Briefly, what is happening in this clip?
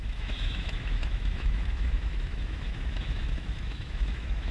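Wind buffeting the camera microphone: a constant low rumble, with a steady higher rushing hiss over it.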